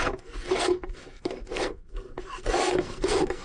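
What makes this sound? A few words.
scraping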